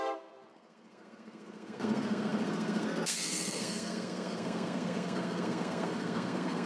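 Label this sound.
freight train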